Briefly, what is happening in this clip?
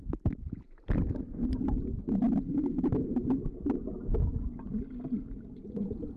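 Underwater sound around a submerged camera.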